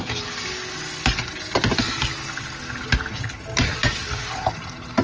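Metal spoon stirring chicken livers in a stainless steel pot, clinking sharply against the pot's side several times at irregular intervals, over a soft steady sizzle of the cooking sauce.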